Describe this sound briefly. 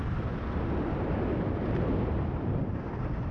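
Wind buffeting the camera microphone during a ski descent, with the hiss of skis sliding over packed snow beneath it. The noise is loud and steady, with only small swells.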